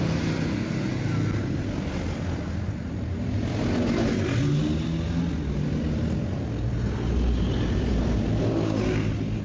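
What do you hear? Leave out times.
A motor vehicle engine running, its pitch rising and falling several times as it is revved.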